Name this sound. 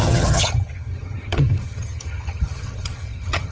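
water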